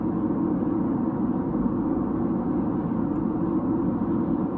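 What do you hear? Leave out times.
Steady road and engine noise inside a car's cabin at highway speed: a constant low drone with faint steady hums above it.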